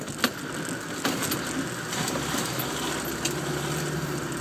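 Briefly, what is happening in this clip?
Land Rover Defender's engine running as it drives over a rough, rutted off-road track, heard from inside the cab, the engine note rising and falling a little. A few sharp knocks and rattles from the vehicle over bumps.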